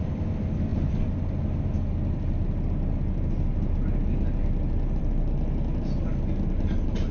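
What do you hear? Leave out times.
Inside a MAZ-103T trolleybus under way: a steady low rumble from the road and running gear.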